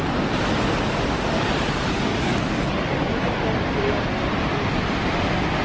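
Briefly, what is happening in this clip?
Niagara's Horseshoe Falls: a steady, loud rush of falling water.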